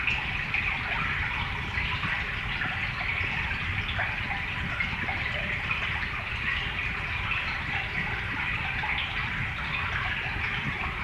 Craighead Avenue Park, Glasgow, Glasgow City, UK - Hydrophone recording of Molendinar Burn
Underwater hydrophone recording of Molendinar Burn where it disappears into underground Culvert at Craighead Avenue park.